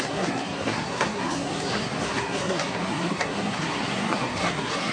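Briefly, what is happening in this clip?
Union Pacific freight cars rolling past at track side: steel wheels clicking over rail joints in a continuous clatter, with the rumble and rattle of the empty cars.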